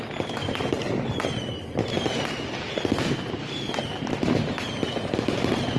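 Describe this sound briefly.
Fireworks going off all around in many quick bangs and crackles.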